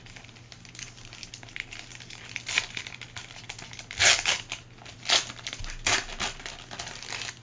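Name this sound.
card pack wrapper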